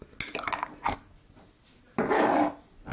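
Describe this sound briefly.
Small hard objects, a glass jar, plastic syringes and a model locomotive, being picked up and set down on a wooden tabletop: a series of separate clicks, clinks and taps.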